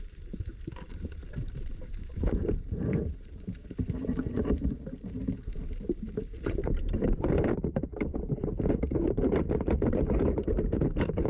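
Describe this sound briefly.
Muffled rushing and sloshing of water with scattered knocks and clicks, typical of a camera in or at the surface of the sea.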